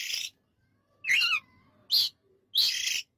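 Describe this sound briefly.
Oriental magpie-robin (kacer) singing vigorously.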